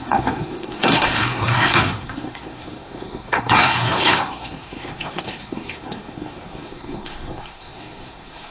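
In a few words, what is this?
water pouring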